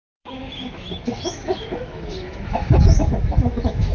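Aseel chickens clucking in short, scattered calls, with a few higher chirps. About three seconds in, a run of loud, low thumps or rumbling comes in over the clucking.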